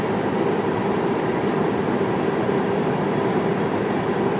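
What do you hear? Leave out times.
Steady hum inside a car's cabin with the car running.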